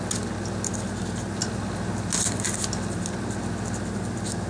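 A few faint, short clicks and taps of small craft-stick wood pieces being handled and fitted together by fingers, a small cluster of them about two and a half seconds in, over a steady low hum.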